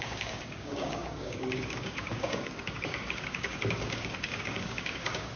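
Many quick, irregular light clicks and taps, with faint voices in the background.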